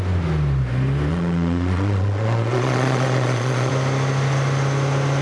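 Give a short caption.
Iveco Daily 35-8 van's diesel engine at its new custom-built exhaust, idling steadily.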